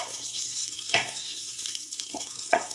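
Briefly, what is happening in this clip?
Butter melting and sizzling on a hot flat griddle pan (tawa), with a handful of sharp knocks and scrapes against the pan as it is spread.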